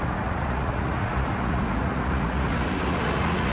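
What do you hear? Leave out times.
Two vehicles passing by, each a swell of road noise that rises and fades.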